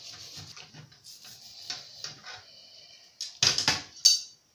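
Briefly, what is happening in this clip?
Black-powder revolver frame scrubbed with a small brush in soapy water in a stainless steel sink: bristles scratching and water sloshing.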